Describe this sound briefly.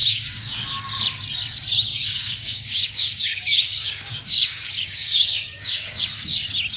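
A dense, continuous chorus of small birds chirping and twittering.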